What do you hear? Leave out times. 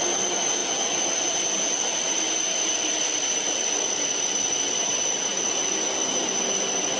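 E5 series Shinkansen running past a station platform: a steady rush of wheel and air noise.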